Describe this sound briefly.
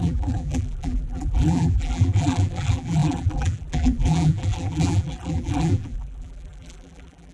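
Round and flat files of a PFERD CS-X chainsaw file guide rasping across the cutters and depth gauges of a vise-clamped saw chain in repeated strokes, sharpening cutter and depth gauge together.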